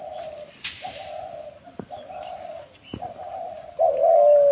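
Spotted dove cooing: a run of about five low coo notes in a row, the last one the loudest.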